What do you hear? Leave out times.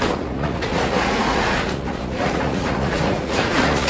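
Large vinyl sticker sheet and its backing rustling and crackling as it is smoothed and slid by hand over a plastic board.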